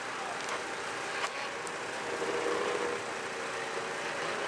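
Snowmobile engines running at a distance under a steady outdoor hum, one briefly coming up in pitch about halfway through, with a few faint clicks.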